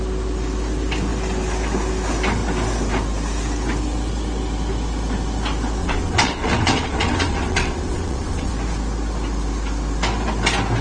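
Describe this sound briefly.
Hitachi EX120 hydraulic excavator's four-cylinder diesel engine running steadily while it digs, with scattered clunks and scrapes from the working bucket and arm.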